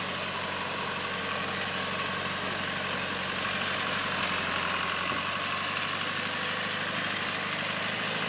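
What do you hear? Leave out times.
TMT truck's diesel engine running under load as the truck creeps through deep mud at low speed, its note changing a few times.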